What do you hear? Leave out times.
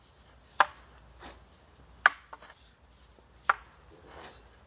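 Two long wooden staffs clacking against each other in a paired staff drill.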